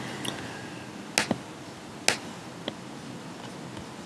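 Two sharp computer-mouse clicks about a second apart, the first followed by a fainter click, then a faint tick near three seconds, over quiet room tone.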